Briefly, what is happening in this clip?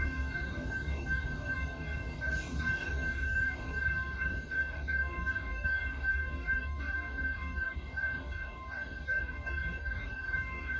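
Railroad crossing bells ringing steadily over the low rumble of a passing train.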